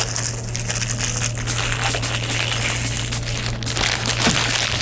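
Plastic packaging bag crinkling continuously as a bagged console cable is handled and unwrapped by hand.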